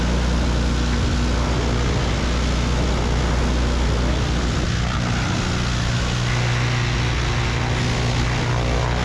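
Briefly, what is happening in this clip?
Gas pressure washer's small engine running steadily, with the hiss of the high-pressure water spray over it.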